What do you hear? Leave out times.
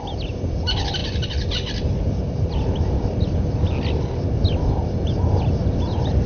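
Birds calling.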